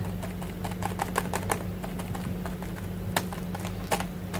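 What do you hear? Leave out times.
Sponge dabbing acrylic paint through a stencil onto a paper journal page: faint, irregular soft taps, pressed gently, over a low steady hum.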